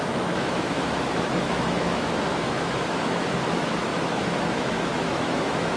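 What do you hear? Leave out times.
A steady, even hiss like rushing air.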